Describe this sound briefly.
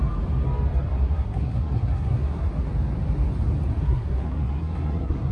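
A car driving, with a steady low rumble of engine and tyre noise.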